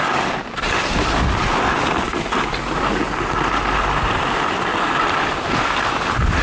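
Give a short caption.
Wind rumbling on a GoPro's microphone while skiing downhill, with the hiss of skis sliding over packed snow.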